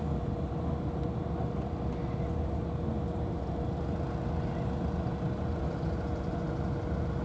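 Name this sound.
machine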